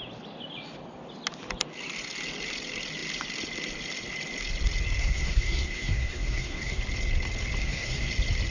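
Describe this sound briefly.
Spinning reel being cranked.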